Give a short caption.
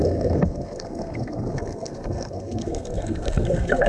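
Scuba diver's exhaled bubbles from a regulator, heard underwater through a camera housing.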